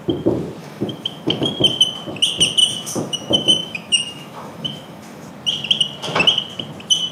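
Dry-erase marker squeaking and tapping on a whiteboard as a heading is written: a run of short, high squeaks, one per stroke, with soft taps of the tip between them.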